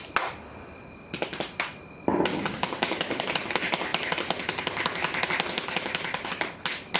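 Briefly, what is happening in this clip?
Sharp percussive smacks, first in pairs and short clusters.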